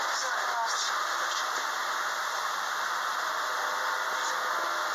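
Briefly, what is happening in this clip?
Steady hum and hiss inside a ThyssenKrupp hydraulic elevator car during travel, with distant voices from the surrounding store and a few light clicks.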